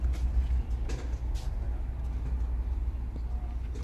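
Steady low rumble with a few faint clicks and rustles.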